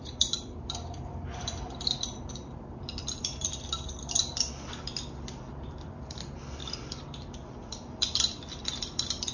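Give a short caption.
Wooden bobbin-lace bobbins clicking and tapping against one another as they are crossed and twisted four at a time while working a surcido. The taps come irregularly, in small flurries, over a faint low hum.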